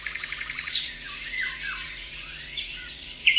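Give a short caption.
Birds chirping faintly.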